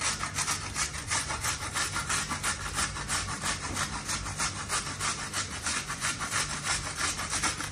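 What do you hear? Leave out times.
Carrot being grated on a metal box grater.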